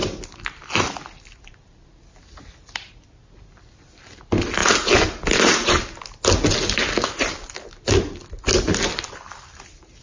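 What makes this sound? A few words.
slime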